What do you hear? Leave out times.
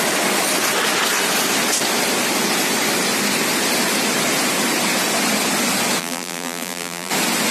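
A steady, even hiss.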